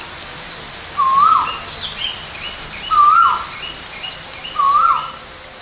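A bird calling a short whistled note that rises and then drops, repeated about every two seconds, three times, over faint steady background noise.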